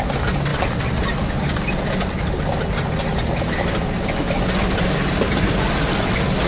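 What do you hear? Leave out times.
Off-road vehicle's engine droning steadily at low speed, heard from inside the cabin, with scattered small clicks and knocks as it crawls up a rough, wet dirt track.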